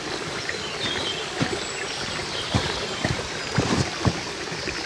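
Outdoor ambience: a steady rushing hiss with a few soft knocks between about one and a half and four and a half seconds in.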